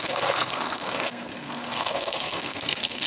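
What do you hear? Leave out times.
Hands stretching and pressing foam-bead slime (floam).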